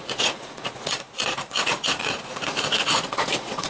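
Plastic wrap crinkling and rustling with short, irregular scraping sounds as dough is trimmed on the counter, all faint.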